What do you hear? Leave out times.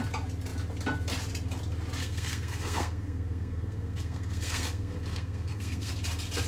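Wooden spatula scraping and knocking on a foil-lined metal baking tray as baked salmon fillets are lifted and separated: scattered scrapes and clicks with a few sharper knocks, over a steady low hum.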